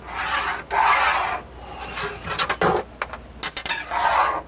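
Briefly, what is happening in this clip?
Pencil drawing lines along a steel ruler on a countertop: a series of short scratchy strokes.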